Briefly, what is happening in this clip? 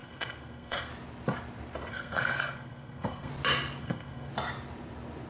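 A spoon scraping and clinking against a mixing bowl while stirring dry flour mix: irregular short scrapes and taps.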